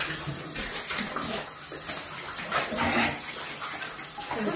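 Shower water spraying and splashing onto a tiled shower floor and wet dogs, with the dogs giving a few short falling whines.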